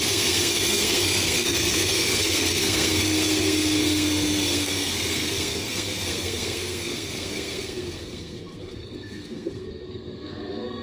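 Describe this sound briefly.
Wind and road noise rushing over a hood-mounted camera as a 2004 Ford Explorer V8 drives at speed, with the engine's faint hum underneath.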